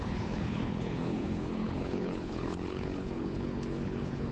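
Steady wind rush on the microphone of a moving road bike, mixed with the engine noise of motor traffic close by.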